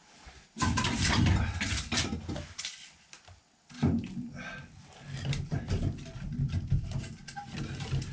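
A freshly lit fire in a wood stove being tended: kindling handled and set in the open firebox, with scattered clicks and knocks. A low rumbling sound comes in two stretches, about half a second in and again from about three and a half seconds in.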